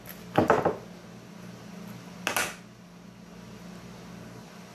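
A plastic slime container and its lid clattering on a tabletop: a short clatter about half a second in and a single knock about halfway through, over a steady low hum.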